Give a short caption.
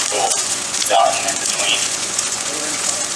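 Ground fire burning through dry leaf litter: a steady crackling hiss scattered with small sharp pops. Faint voices sound in the distance.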